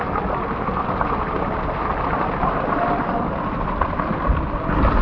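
Muffled, steady rush of pool water heard through a submerged camera microphone, with a low rumble that swells near the end.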